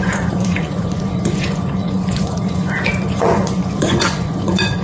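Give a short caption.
A fork working soft dough in a glass mixing bowl.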